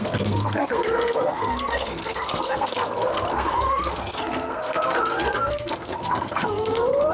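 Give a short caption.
Caged laying hens clucking, with drawn-out calls that rise and fall in pitch and scattered light clicks.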